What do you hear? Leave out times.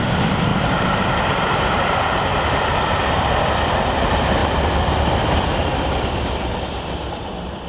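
Steam-hauled passenger train passing at speed.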